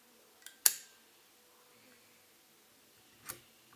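Vintage chrome table lighter's push-down mechanism clicking as its top is pressed: a sharp metallic snap about a second in and a softer click near the end.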